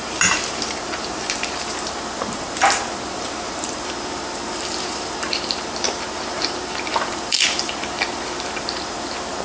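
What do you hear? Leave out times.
Close mouth sounds of eating pasta carbonara: chewing and slurping noodles, with a few sharp clicks and smacks scattered through, four of them louder than the rest.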